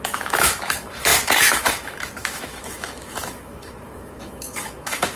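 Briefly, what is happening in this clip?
Crunchy chewing of food close to the microphone, in short crackling bites.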